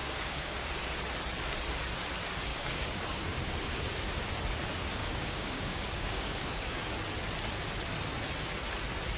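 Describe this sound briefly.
Heavy rain falling, a steady, even hiss with no letup.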